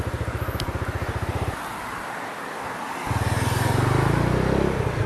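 Italika RT250 motorcycle's 250 cc engine idling with a fast, even putter, dropping back for about a second and a half, then revving with a rising pitch as the bike pulls away and keeps running.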